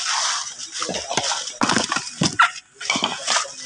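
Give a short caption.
Dehusked coconuts knocking and clattering against one another as they are tossed and handled on a pile, in irregular knocks.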